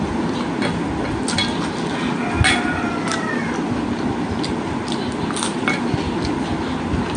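Eating sounds of rice and dal being eaten by hand: chewing and mouth smacks with light clicks of fingers on a steel plate, over a steady low hum, with one sharper click about two and a half seconds in.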